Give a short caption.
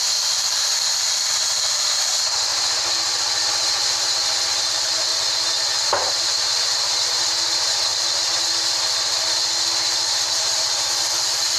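A sawmill band saw cutting through a mahogany log, a steady high hiss of the blade in the wood.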